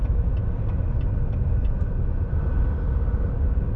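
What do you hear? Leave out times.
Volvo semi-truck on the move.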